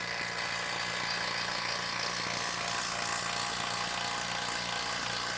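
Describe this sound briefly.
DeWalt 12V Xtreme brushless impact driver on high speed, hammering steadily under load as it drives a 6-inch screw into wood with a 5/16 nut setter.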